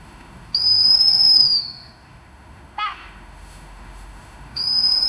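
Gundog whistle blown in two long, steady, high blasts, about four seconds apart. Between them comes a single short chirp that drops quickly in pitch.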